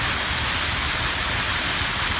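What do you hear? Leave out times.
Steady outdoor wash of noise with a low, fluttering wind rumble on the microphone.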